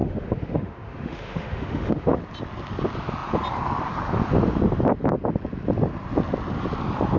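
Gusty wind buffeting the microphone, the loudest thing throughout. Underneath is the steady jet noise of an Airbus A321-211's two CFM56-5B engines at takeoff thrust as it rolls down the runway.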